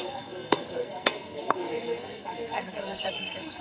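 Butcher's cleaver chopping beef on a wooden stump block: a run of four sharp chops about every half second, then one more near the end.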